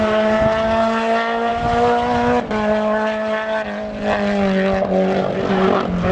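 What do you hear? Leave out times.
Hillclimb race car engines running at high revs, the pitch climbing under acceleration and dropping sharply at each gear change or lift off the throttle.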